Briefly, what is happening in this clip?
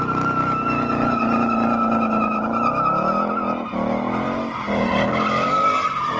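A Ford Mustang GT's 5.0 V8 is held at high revs while its rear tyres squeal continuously in a smoky burnout.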